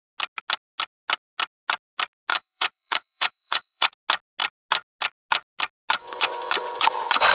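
Clock ticking about three times a second, growing steadily louder. Then, about three-quarters of the way in, an alarm goes off loudly, ringing in two bursts.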